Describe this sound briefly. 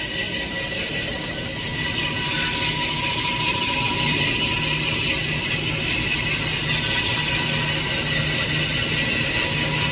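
Tissue-paper production machinery running steadily.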